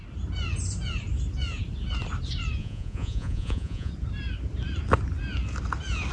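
Several songbirds chirping, with many short chirps a second overlapping one another, over a low steady rumble. A few sharp clicks come through, the loudest a little past halfway.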